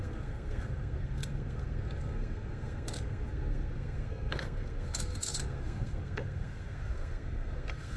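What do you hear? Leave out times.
Metal hand tools clinking: a wrench and pliers knocked and picked up off the floor, a handful of separate sharp clinks over a steady low background hum.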